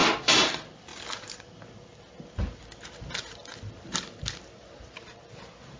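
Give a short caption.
Baking parchment and aluminium foil crinkling and tearing as they are pulled open on a metal baking tray.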